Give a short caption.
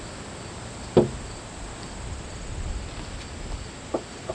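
SeaFlo 120-volt diaphragm pump sitting idle, shut off by its flow sensor while the outlet hose is kinked.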